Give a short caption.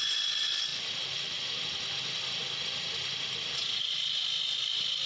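Belt-driven wood lathe running while a hand-held turning tool cuts shavings from the spinning wooden blank. The cutting noise is continuous and shifts in tone several times as the cut changes.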